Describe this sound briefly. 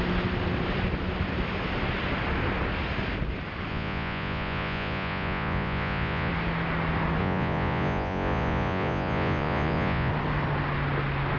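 Motorcycle engine running at cruising speed with strong wind rushing over the microphone.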